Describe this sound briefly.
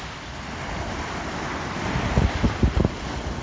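Ocean surf.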